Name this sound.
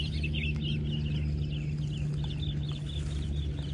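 birds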